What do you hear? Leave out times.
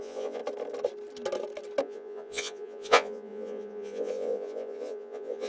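Hands handling a plastic box fan and pressing duct tape onto its corners: scattered light clicks and crinkles of plastic and tape, over a faint steady hum.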